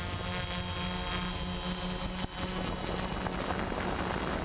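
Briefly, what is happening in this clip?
DJI Phantom 1 quadcopter's electric motors and propellers running, a steady multi-toned drone heard close up from the camera on the aircraft. The pitch shifts slightly a couple of times as it manoeuvres.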